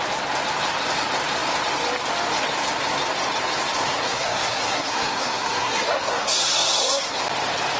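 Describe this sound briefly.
Heavy diesel fire trucks, among them a Tatra fire tanker, running and driving past, a loud steady engine noise with a few short hisses of air.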